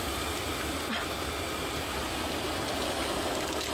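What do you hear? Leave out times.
Portable gas burner running under a cast-iron Dutch oven, a steady rushing roar as it heats the pot.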